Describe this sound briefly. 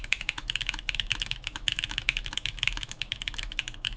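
Continuous fast typing on a Keycult No. 2 TKL mechanical keyboard with lubed Kailh Cream switches, a full aluminium plate and Hammerworks CRP keycaps, with a few brief pauses.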